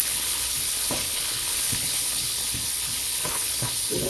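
Swiss red chard stir-frying in a nonstick skillet: a steady sizzle, with a wooden spatula now and then scraping and knocking against the pan as the greens are tossed.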